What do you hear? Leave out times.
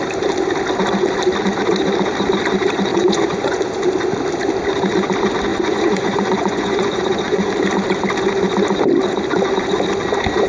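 Muffled, steady drone of water and a boat engine as heard by an underwater camera, with several dull knocks.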